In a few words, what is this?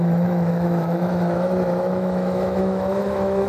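diesel truck engine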